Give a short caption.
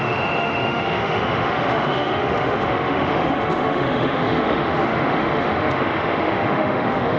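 Kawasaki C-1 transport's twin Pratt & Whitney JT8D turbofans running as it taxis, a steady jet roar.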